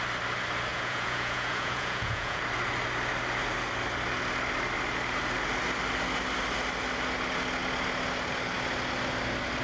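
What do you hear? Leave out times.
Fire engine running steadily at idle, a low rumbling hum.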